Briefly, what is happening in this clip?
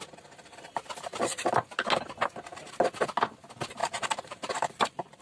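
Wood carving chisels at work on a wooden panel: scattered, irregular clicks and knocks of steel chisels and wooden handles against the wood.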